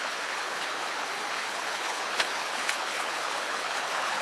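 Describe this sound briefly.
Steady rushing of a nearby stream, with a few sharp knocks from digging in the soil.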